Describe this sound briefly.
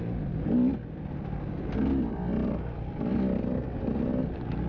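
KTM EXC enduro motorcycle engine heard from on the bike, revving up and dropping back again and again as the rider accelerates and shifts along the trail.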